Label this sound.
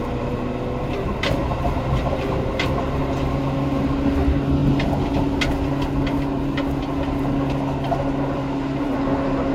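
electric train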